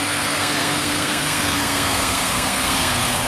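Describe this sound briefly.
Super/pro stock pulling tractor's turbocharged engine at full throttle, dragging the weight sled under load.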